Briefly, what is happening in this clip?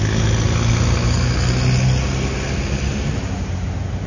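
Cars and trucks driving slowly past, their engines running, each swelling as it passes.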